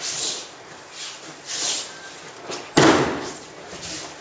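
Aikido breakfall: a sharp, loud slap of a body hitting the tatami about three seconds in, after two short swishes of cloth and feet moving across the mat.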